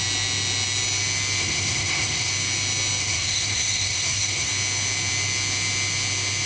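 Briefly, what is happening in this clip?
Small handheld rotary tool's electric motor whining as it spins a cotton swab against a clear plastic window piece.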